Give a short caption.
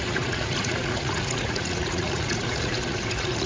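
Water from a small koi-pond waterfall spilling over rocks into the pond, a steady trickling and splashing that never changes.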